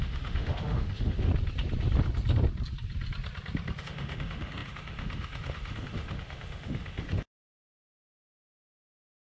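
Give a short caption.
Two-wheel walking tractor's engine running steadily with a fast, even chug as it works the field.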